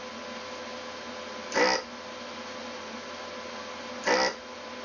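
The Hakko-808 desoldering gun's built-in vacuum pump runs in two short bursts, each about a third of a second and about two and a half seconds apart, sucking molten solder from a circuit board's pins over a steady background hum.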